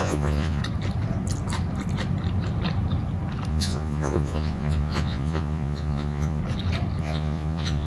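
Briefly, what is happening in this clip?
Close-miked eating of mapo tofu from a wooden spoon: wet chewing, biting and mouth clicks throughout.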